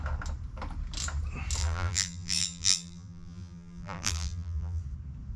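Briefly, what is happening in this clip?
Hand tools clinking and knocking on the steel driveline of a dump truck while its U-joint bolts are worked loose.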